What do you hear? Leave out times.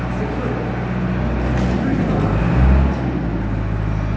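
A dog barking excitedly while running.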